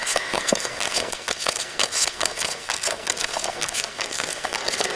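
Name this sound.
metal roof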